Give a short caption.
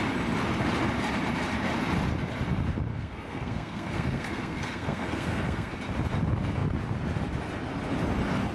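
Electric locomotive hauling a long container freight train past at close range: a steady heavy rumble with the wagon wheels clattering over the rail joints.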